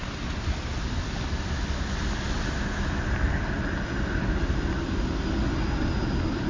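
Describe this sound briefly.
Steady wind rumble on the microphone over city traffic noise.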